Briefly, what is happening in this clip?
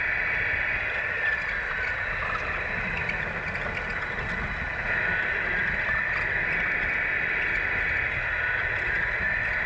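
1/14-scale Tamiya RC semi trucks running, giving a steady high whine with a few brief rising and falling pitch sweeps as they change speed, over a low rumble.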